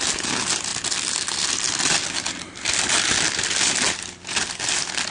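Thin clear plastic wrapping crinkling and rustling irregularly as hands work it loose and peel it off a PVC figure.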